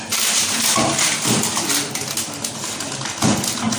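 Cans and bottles being set down and shifted on wooden shelves: a few separate knocks and clatters, the loudest about a second in and again near the end.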